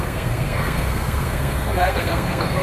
Desheng St., Luzhou Dist. - Traditional markets
New Taipei City, Taiwan